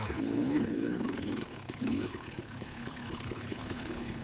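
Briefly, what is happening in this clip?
KTM two-stroke dirt bike engine under way on a snowy trail, its pitch rising and falling as the throttle is worked on and off.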